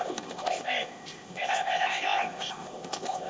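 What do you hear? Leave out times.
Players' voices shouting and calling on the pitch during play, too indistinct to make out as words.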